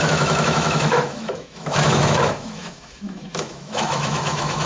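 Pfaff domestic sewing machine stitching a zipper onto fabric, its motor whine rising in pitch as it speeds up. It stops about a second in, with a short burst of noise and a click in the pause, and starts stitching again near the end.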